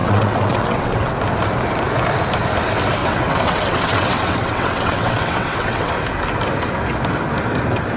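Model train running along the track: a steady rolling noise scattered with many quick clicks from the wheels on the rails.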